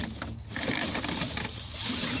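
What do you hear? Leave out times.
Axial SCX10 RC crawler truck driving through dry leaves and twigs, which crackle and snap under its tires, with the tires rubbing against the body shell.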